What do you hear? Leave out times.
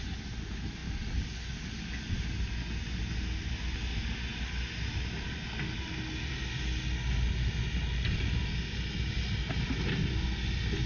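Outdoor street ambience on a snowy sidewalk: a steady low rumble of road traffic and machinery, with footsteps crunching in packed snow.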